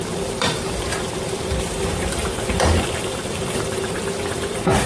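Donuts frying in hot oil in a non-stick wok, a faint steady bubbling hiss, with three short clicks of the metal slotted skimmer against the pan as finished donuts are lifted out.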